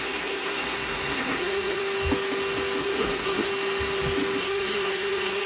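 A steady electrical hum with a few soft, dull knocks as the plastic motor head and bin of a wet/dry vac are handled.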